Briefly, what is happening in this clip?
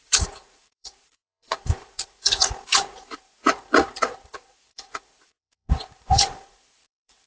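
Eating sounds close to the microphone: chewing and crunching of chicken feet and fingers working rice on plates, heard as irregular short clicks and crunches with gaps of quiet between.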